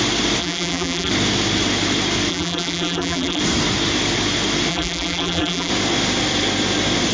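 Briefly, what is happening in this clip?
Wravor 1200 Profi NB sawmill cutting line running: band saw, motors and conveyors make a steady loud drone with a high whine.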